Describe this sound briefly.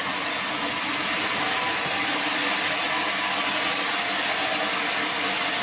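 Band sawmill running steadily as its blade cuts lengthwise through a large log: a continuous hiss over a steady machine hum.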